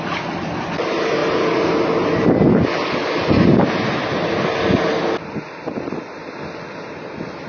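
Wind rushing over the microphone, with a faint steady hum for a few seconds; about four and a half seconds in it drops suddenly to a quieter hiss.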